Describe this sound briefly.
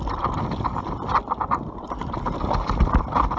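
YT Capra enduro mountain bike descending a dirt trail at speed: tyres rolling over the ground and the bike knocking and rattling over bumps and roots in a quick, uneven patter.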